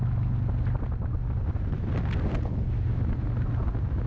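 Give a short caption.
Harley-Davidson Street Glide Special's Milwaukee-Eight 107 V-twin running at a steady highway cruise, with wind buffeting the microphone.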